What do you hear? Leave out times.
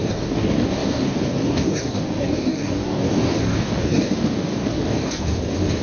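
Tank cars of a freight oil train rolling past close by: a steady rumble with the clickety-clack of wheels over rail joints and scattered sharp clicks from the running gear.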